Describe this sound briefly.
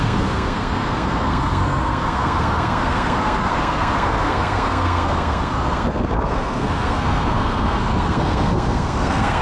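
Car being driven along a road: steady tyre and engine noise.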